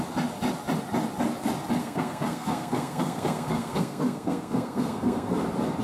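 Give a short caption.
Southern Railway S15 class 4-6-0 steam locomotive No. 847 working a passenger train past.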